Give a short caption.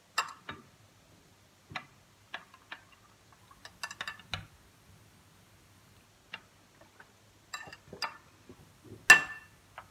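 Metal spoon clinking against a glass tumbler while stirring chia seeds and milk.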